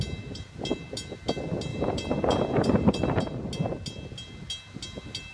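Railroad crossing bell ringing rapidly, about three strikes a second, warning of an approaching train as the crossing gates come down. A louder rushing noise swells in the middle.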